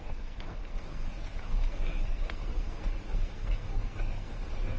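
Scuba gear jostling against the moving camera: scattered light clicks and knocks over a steady low rumble of wind and handling on the microphone.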